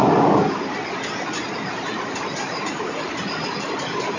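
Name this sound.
bird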